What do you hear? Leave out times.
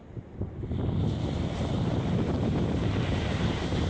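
Strong wind buffeting the microphone over sea surf washing up a sandy beach.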